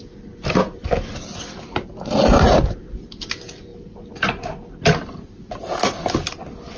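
A cardboard blaster box of trading cards being picked up and handled: a few sharp taps and knocks, with a short rustle about two and a half seconds in.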